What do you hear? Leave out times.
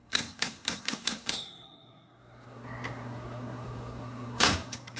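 1970 Smith Corona Coronet Super 12 electric typewriter typing in quick runs of sharp key strikes with short pauses between words and lines, over the steady hum of its running motor.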